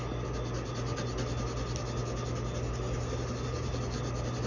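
Colored pencil shading on blue construction paper: the pencil rubbing steadily back and forth across the paper.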